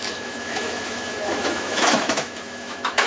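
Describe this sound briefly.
Scattered clicks, taps and scrapes of a chef's knife against a plastic cutting board and the fish's bones while a skipjack tuna is filleted, over a steady high-pitched hum.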